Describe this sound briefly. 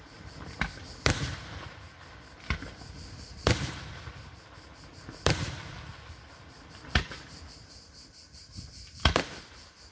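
Daytime fireworks.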